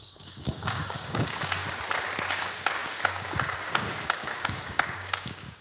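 Audience applauding, a dense patter of many hand claps that builds over the first second and dies away just before the next speaker begins.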